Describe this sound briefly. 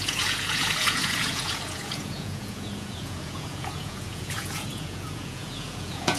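Water sloshing and splashing in a metal bowl as raw pork is washed by hand.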